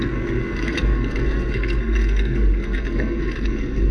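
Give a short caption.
Nissan 350Z's 3.5-litre V6 with a Nismo cat-back exhaust heard from inside the cabin, running hard on a race track.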